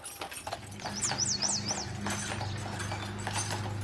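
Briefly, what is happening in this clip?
Horse hooves clip-clopping on a paved street as a horse-drawn carriage passes.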